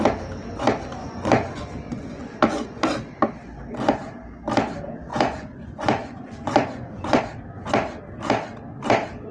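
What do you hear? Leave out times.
Kitchen knife thinly slicing bitter melon on a wooden cutting board.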